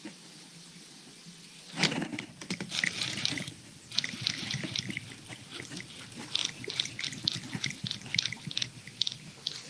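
Water splashing and dripping: a sudden splash about one and a half seconds in, then a run of irregular crackling drips and splatters.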